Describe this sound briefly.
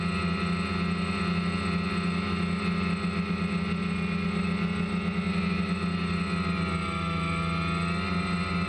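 DJI Phantom quadcopter's motors and propellers running steadily in flight, picked up by the GoPro on board: a loud, even whine made of several tones that drift slightly in pitch now and then as the throttle changes.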